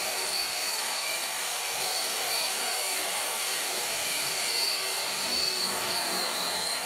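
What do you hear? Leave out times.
Electric motor of a RIDGID B-500 pipe bevelling machine spinning up with a quickly rising whine.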